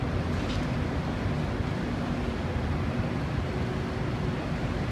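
Forklift running steadily while its hydraulic tri-lateral carriage swings the forks sideways: a steady low hum with a faint held tone.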